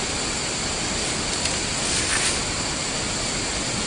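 Steady background hiss with a few faint, brief rustles of small cardstock pieces and a brush pen being handled on a table.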